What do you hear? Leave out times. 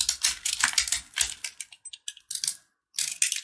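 Snap-off utility knife blade cutting into a crumbly soap block.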